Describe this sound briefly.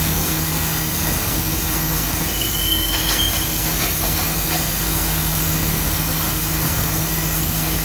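Wheat pouring in a steady rushing stream from a tipping trailer through the grate into a silo receiving pit, over a steady low machine hum.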